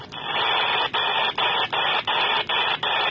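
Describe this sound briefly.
Quansheng UV-K5(8) handheld transceiver, modified for the 27 MHz CB band, putting out receiver static in single-sideband mode as it steps up through its memorized channels.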